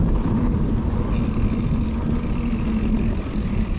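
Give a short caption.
Mountain bike descending a dirt singletrack: wind rushing over the microphone mixed with tyre noise on the dirt.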